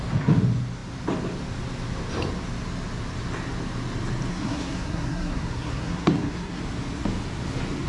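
Steady low hum of street traffic, with a few short knocks and clinks as condiment bottles and a metal shaker are handled on a table. The loudest is a dull thump about half a second in.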